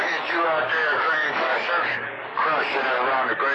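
Operators' voices coming through a CB radio receiver on channel 28, picked up as long-distance skip. The talk sits over a steady layer of band noise.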